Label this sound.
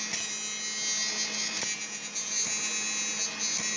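juicer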